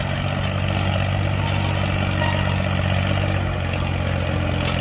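Steady low engine drone of a small tractor running at idle, with no change in speed.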